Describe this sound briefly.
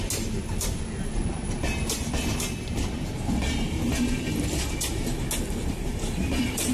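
Indian Railways LHB passenger coaches passing close by at speed: a steady rumble of steel wheels on the rails, broken by many sharp clacks and low thumps as the bogies run over rail joints.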